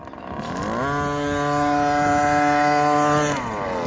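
Radio-controlled short-course truck speeding up with a rise in pitch, holding a steady high speed, then falling off in pitch as it slows about three and a half seconds in.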